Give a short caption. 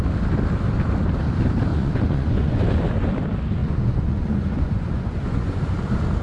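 Steady wind buffeting on the microphone of a camera riding on a moving electric mountain bike: a dense, low rumbling rush of air noise.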